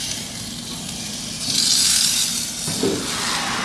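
Chicken pieces sizzling on the hot grate of a gas grill, a steady hiss that grows louder for a moment about halfway through as a piece is turned.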